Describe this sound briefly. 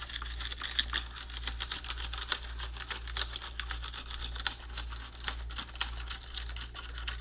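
Small brush scrubbing rapidly over a mechanical keyboard's exposed switches and plate, a continuous dense scratching of bristles, working loose stuck-on grime. A steady low hum runs underneath.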